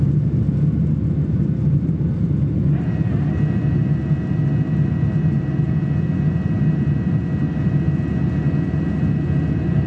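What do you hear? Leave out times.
Cabin noise of a Boeing 737-800 in its climb after takeoff: the steady roar of its CFM56 engines and the airflow, heard from a window seat over the wing.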